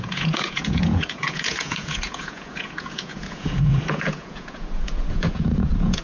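Rapid plastic clicks and taps from a McFarlane Toys action figure being handled and set onto its clear plastic display stand, with a few soft thumps along the way.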